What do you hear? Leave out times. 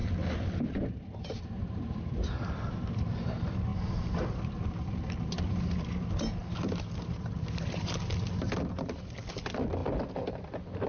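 Knocks and rattles of a crab pot and a plastic esky lid being handled against the aluminium hull of a small boat, many sharp clicks and thumps at irregular intervals, over a steady low hum.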